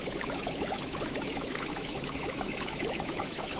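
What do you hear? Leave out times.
Aquarium's internal filter churning the water: a steady trickling, splashing water sound with fine bubbling.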